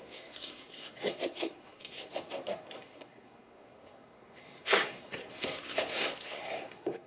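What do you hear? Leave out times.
Chef's knife cutting Korean green onions (daepa) on a wooden cutting board.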